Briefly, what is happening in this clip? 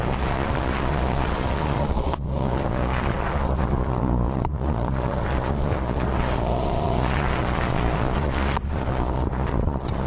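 Go-kart engine running hard, its pitch rising and falling, with wind buffeting the microphone.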